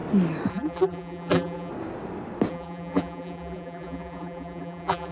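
Railway carriage doors being slammed shut before the train leaves: four sharp knocks over steady station noise, the first the loudest.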